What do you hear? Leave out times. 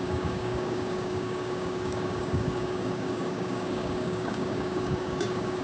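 Steady background hum with a constant tone, broken by a few light clicks, low knocks and two short stretches of crinkling as plastic candy toys and containers are handled.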